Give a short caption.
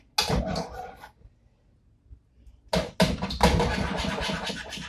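Wire whisk beating thick cheese sauce in a nonstick saucepan, rapid scraping strokes against the pan in several bouts broken by short pauses.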